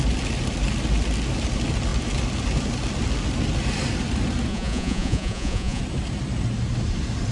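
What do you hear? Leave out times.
Car driving in the rain, heard from inside the cabin: a steady low road and engine rumble with a hiss of rain and wet tyres.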